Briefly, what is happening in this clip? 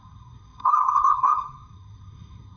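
Zebra dove (perkutut) cooing.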